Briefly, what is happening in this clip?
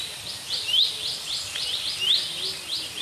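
A bird giving short rising chirps: a few spaced ones.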